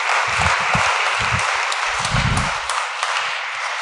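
Audience applauding: a dense, steady patter of many hands clapping, tapering off near the end.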